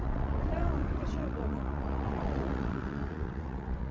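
Road traffic noise, a car passing that swells about two to three seconds in, over a steady low rumble; faint talk early on.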